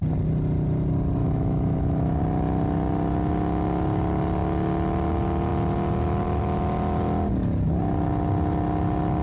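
Honda automatic scooter's single-cylinder engine running under way, its pitch slowly rising for several seconds. The pitch dips briefly about three quarters of the way through, then holds steady.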